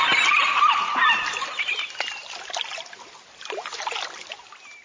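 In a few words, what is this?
water splash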